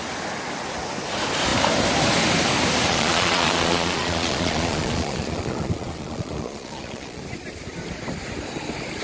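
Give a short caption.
Small ocean surf breaking and washing up the sand at the water's edge, a steady rush of water that swells and eases as waves come in.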